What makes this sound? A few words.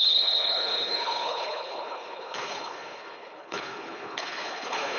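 whistle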